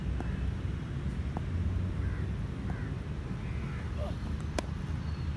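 Sharp crack of a cricket bat striking the ball about four and a half seconds in, over a constant low outdoor rumble with faint distant calls from the field.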